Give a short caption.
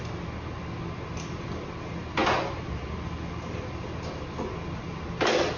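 Metal surgical instruments clicking and clinking as needle drivers are handled and loaded with suture on the back table: a few short sharp clicks.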